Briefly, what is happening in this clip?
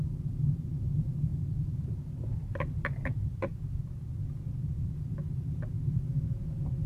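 Car driving slowly, heard from inside the cabin: a steady low rumble of engine and road.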